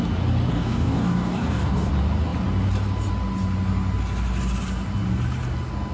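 Axial SCX24 RC crawler's PN Racing 90-turn 130 brushed motor and drivetrain whirring as the truck crawls slowly up rocks, over a steady low rumble.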